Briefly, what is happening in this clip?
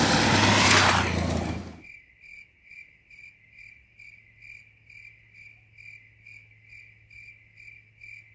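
A vehicle on a dirt road.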